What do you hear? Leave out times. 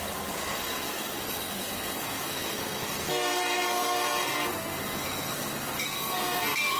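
Metra commuter train pulling into the station.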